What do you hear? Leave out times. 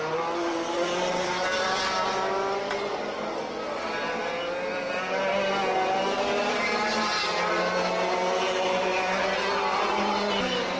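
Several two-stroke Formula TKM kart engines revving, their pitch rising and falling again and again as the karts accelerate and lift off, several engines overlapping.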